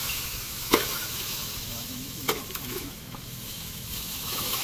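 Cut bamboo being handled and dragged: its leafy stalks rustle in a steady hiss. Two sharp knocks of bamboo stalks come about a second in and about two and a half seconds in.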